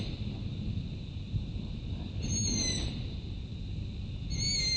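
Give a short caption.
Juvenile long-eared owl giving its begging call for food.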